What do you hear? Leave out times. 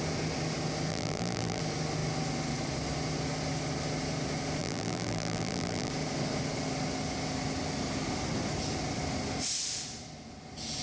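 New York City subway trains of R32 cars running through an underground station. A steady hum with several held tones comes from cars moving on the far track.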